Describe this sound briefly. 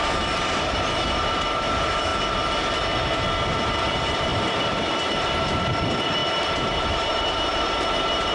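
A pair of SNCF BB 75000 class diesel-electric locomotives approaching under power.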